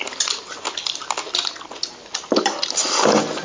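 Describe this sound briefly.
People eating with chopsticks from porcelain bowls: chewing and mouth sounds with many light clicks of chopsticks against the bowls.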